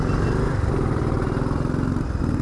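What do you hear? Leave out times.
Motorcycle running on the road, a steady low rumble of engine and road noise.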